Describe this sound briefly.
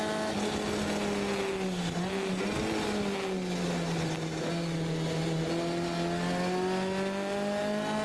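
Seven-style club race car's engine at high revs, heard on board.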